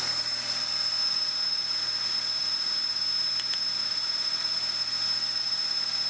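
Tormach Duality lathe running steadily as it turns an aluminum part, a high steady whine over an even hiss and low hum.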